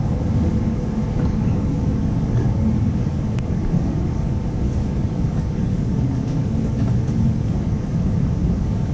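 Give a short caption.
Running noise inside a 25T passenger coach: a steady low rumble of wheels on the rails, with a faint steady hum above it.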